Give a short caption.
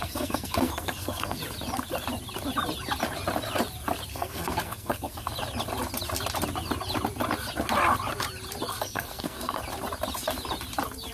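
Chickens clucking as they feed, with short calls scattered through a dense, rapid patter of beaks pecking at grain in a tray.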